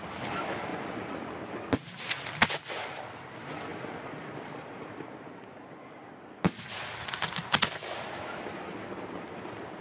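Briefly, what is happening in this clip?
Aerial fireworks shells bursting: sharp bangs, each trailing off in a rolling echo.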